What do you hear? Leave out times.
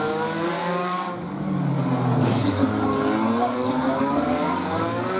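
Engines of several figure-8 race cars revving, their overlapping pitches rising and falling as the cars speed up and slow down around the track.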